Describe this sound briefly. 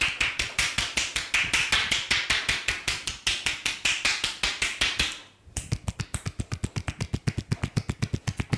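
Rapid rhythmic percussive massage.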